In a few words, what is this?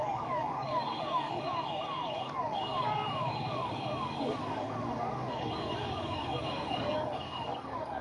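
siren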